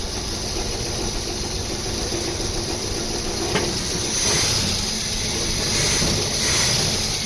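Volkswagen car engine running just after a cold start, steady, growing louder twice around the middle.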